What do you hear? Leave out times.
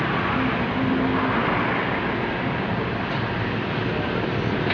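Motor vehicle engines running close by, steady throughout.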